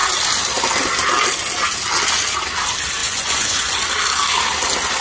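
Garden hose spraying a steady jet of water onto wet jeans and a wooden fence, a continuous splashing hiss.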